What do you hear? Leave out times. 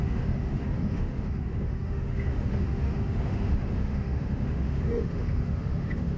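Steady low rumble of a vehicle in motion, loud and even throughout.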